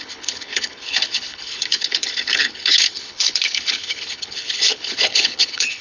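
Plastic cover on a Peugeot 206's front lower suspension arm being unclipped and pulled off by a gloved hand: a run of irregular small clicks, taps and scrapes.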